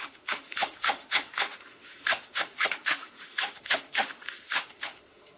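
Kitchen knife slicing a green onion on a wooden cutting board: even chopping strokes, about four a second, stopping about four and a half seconds in.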